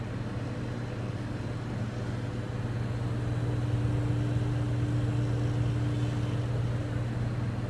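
Running flexographic plate-processing equipment humming steadily: a strong low drone with a fainter higher tone over a hiss of fans, swelling slightly in the middle.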